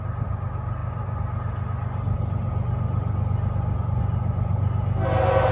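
Approaching diesel locomotive, a steady low rumble, until about four and a half seconds in its air horn starts blowing, a loud held chord of steady tones.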